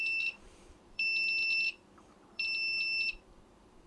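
Hurner HST-S-315 electrofusion welder's buzzer sounding three long, even beeps of the same pitch, about 1.4 s apart, as the machine is switched on.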